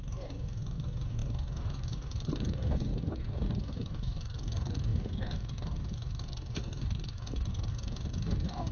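A vehicle engine idling steadily under low, broken-up voices, with a sharp metal click about six seconds in.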